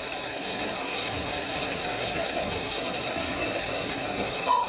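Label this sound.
reversing alarm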